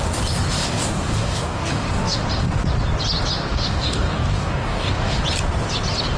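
Wind rumbling on the microphone, with short, high chirps of small birds scattered through it.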